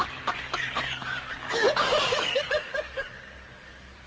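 Laughter in short, rapid ha-ha bursts, in two bouts, the second starting a little after a second in; it dies away about three seconds in.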